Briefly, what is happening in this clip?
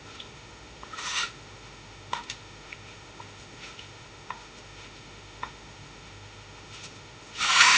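Silicone spatula scraping along a stainless steel steaming pan, lifting and rolling a steamed rice-flour sheet.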